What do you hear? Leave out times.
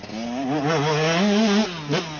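Kawasaki KX85 two-stroke motocross engine revving up and down repeatedly.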